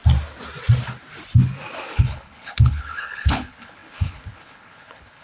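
Footsteps on a wooden floor: a steady walk of short, deep thuds, about one and a half steps a second, growing fainter near the end.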